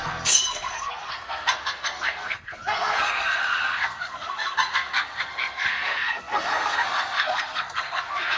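Laughter, snickering and chuckling without a break, with many short laughing sounds overlapping.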